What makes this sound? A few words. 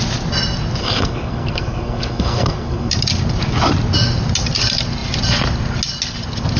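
knocks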